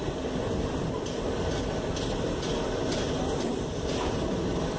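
Indian Railways passenger coaches rolling past as an express pulls into a station, a steady rumble of wheels on rail. From about a second in there are sharp clicks about twice a second as the wheels cross rail joints.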